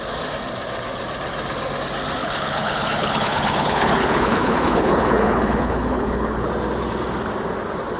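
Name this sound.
car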